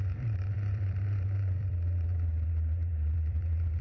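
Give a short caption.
Motorcycle engine running at road speed, its pitch rising and falling as the speed changes.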